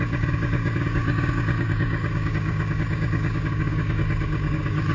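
Snowmobile engine running at a steady, even speed while the sled travels along a trail.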